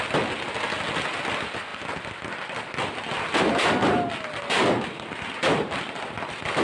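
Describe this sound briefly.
Firecrackers going off in a street: a continuous dense crackling.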